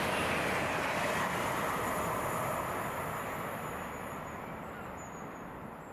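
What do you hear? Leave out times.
A train passing along the track.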